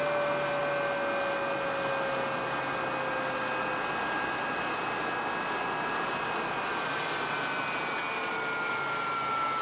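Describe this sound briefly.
Jet engine sound.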